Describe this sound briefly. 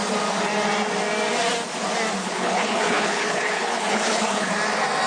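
Several racing kart engines running at once, their pitches rising and falling as the karts accelerate and brake through the corners.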